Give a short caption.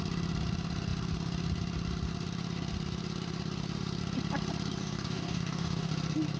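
2-inch-scale Burrell live-steam traction engine running along a road under load, towing a rider on a trolley: a rapid, steady exhaust beat with mechanical clatter from the engine and its wheels.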